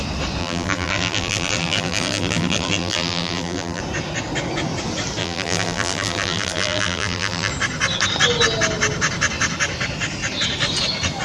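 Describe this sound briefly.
A dog panting as it rolls on its back in the grass, the grass rustling under it in quick, dense scrapes.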